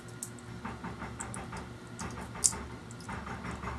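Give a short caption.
Microwave oven transformer connected straight to mains.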